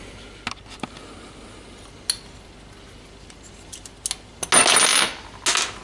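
Small metal parts of an old air blow gun clicking as they are handled and taken apart, then a loud metallic clatter about five seconds in as a part is dropped onto the wooden workbench.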